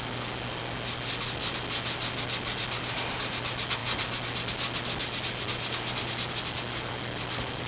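Crayola Super Tips felt-tip marker rubbing back and forth on paper in quick, even strokes while colouring in an area, strongest from about a second in until about seven seconds in.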